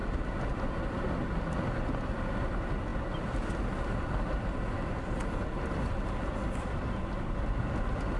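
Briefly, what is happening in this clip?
Steady road noise from a moving Toyota 4Runner: tyre rumble and engine running, even and unchanging.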